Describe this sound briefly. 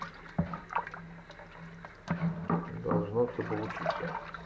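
Long wooden paddle stirring steamed rice in water inside a plastic barrel: irregular sloshing and splashing, with occasional sharp knocks.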